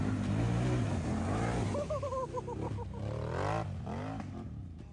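ATV engine revving hard as the quad spins its tyres through mud and snow, the engine note rising and falling with the throttle. The sound fades in the last second or so.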